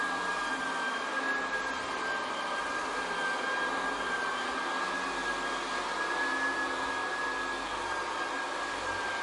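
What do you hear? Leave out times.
Floor edger sanding hardwood flooring along the wall: a loud, steady motor whine over the even hiss of the sanding disc.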